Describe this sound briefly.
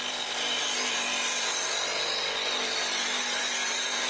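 Bench grinder running with a steel turning gouge, held in a fingernail-grind jig, pressed against its 80-grit wheel: a steady, unbroken grinding noise of steel on the stone.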